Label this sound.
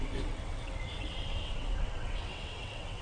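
turkey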